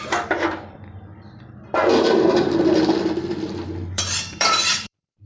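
Boiled fruit and its water tipped from a metal kadai into a perforated steel plate to drain: a sharp metal clink, then about two seconds of pouring and splashing, then two loud clanks of the pan near the end.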